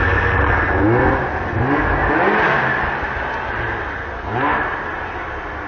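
Snowmobile engine revving in repeated rising bursts, fading slowly.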